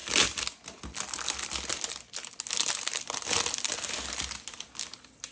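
Clear plastic packaging sleeve crinkling in irregular bursts as hands open it and slide the paper kit items out of it, loudest just after the start.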